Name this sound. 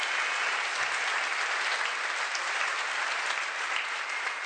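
audience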